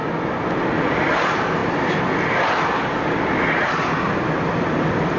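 Steady road and wind noise heard through the car's open side window while driving at road speed, with a few swells as oncoming cars pass.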